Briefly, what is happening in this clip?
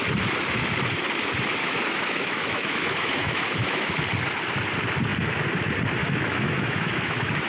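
Water gushing from a bore well's outlet pipe and splashing onto the ground, a steady rushing splash.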